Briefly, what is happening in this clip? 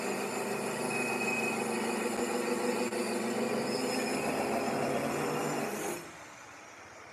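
Handheld electric tile cutter (a small circular saw) cutting through a large floor tile with a loud, steady whine.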